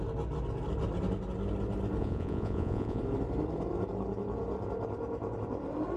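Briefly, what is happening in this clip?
Mercury 150 hp two-stroke V6 outboard running just after a cold start, at a steady fast idle.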